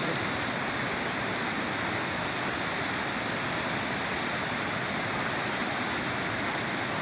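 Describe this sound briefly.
Steady rush of flowing river water, an even noise that does not change.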